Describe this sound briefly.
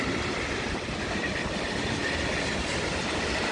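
Freight train rolling past close by, the wheels of its wagons running continuously on the rails, with wind buffeting the microphone.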